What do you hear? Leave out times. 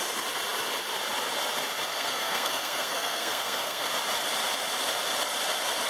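Waterfall pouring over rocks into a pool: a steady rush of falling water.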